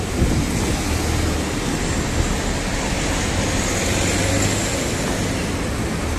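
Steady road traffic noise: a vehicle running nearby, with a constant low hum under a wash of street noise.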